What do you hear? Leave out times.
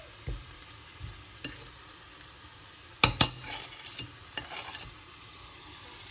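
Brown-sugar-coated banana halves sizzling in hot oil in a frying pan.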